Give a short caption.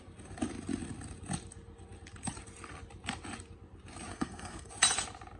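Small metal parts and tools being handled, with irregular clinks, taps and short rattles.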